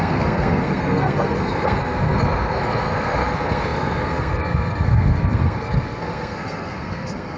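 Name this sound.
bus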